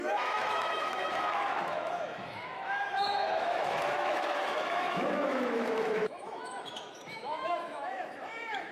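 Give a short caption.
A basketball team shouting together in a huddle.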